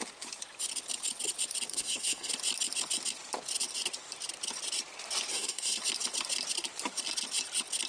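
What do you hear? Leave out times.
Hand chisel carving out the inside of a wooden kuksa cup blank.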